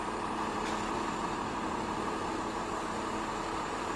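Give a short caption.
Scania 420 truck's diesel engine running steadily, driving the hydraulics of its truck-mounted 36 m aerial platform while the boom is raised.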